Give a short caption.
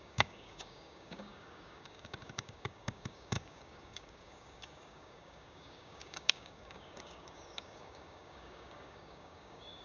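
Fixed-blade knife carving a notch into a fresh branch: irregular clicks and cracks as wood chips split off under the blade, with a few sharper snaps.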